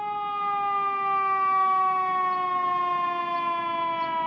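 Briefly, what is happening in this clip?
A siren slowly winding down in pitch throughout, with a schnoodle howling along.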